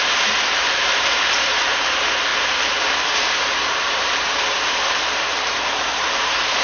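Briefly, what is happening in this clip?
Thin-sliced beef sizzling steadily in a hot Dutch oven as it is stirred and turned with a spatula, browning before the sauce goes in.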